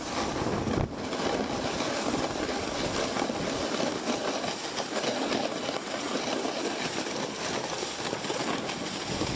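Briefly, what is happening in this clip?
Steady rushing noise of a snowboard sliding over snow, with wind on the microphone.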